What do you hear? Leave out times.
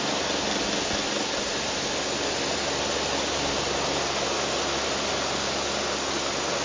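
Steady, even hiss with a low electrical hum underneath, unchanging throughout.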